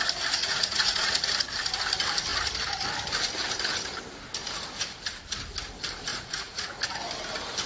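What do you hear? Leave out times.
Wire balloon whisk beating a liquid egg, milk and cream custard base in a metal pot, its wires clicking against the pot in quick, even strokes.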